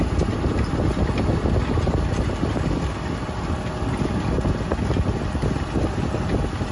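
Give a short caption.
Fendt 720 tractor's six-cylinder diesel engine running steadily under ploughing load as it pulls a reversible plough close past, with a steady whine over the engine.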